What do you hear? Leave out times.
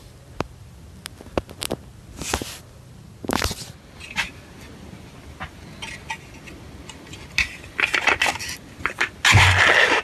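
Hands handling the band saw's loose accessory parts, a miter gauge and a tension knob: scattered clicks and knocks.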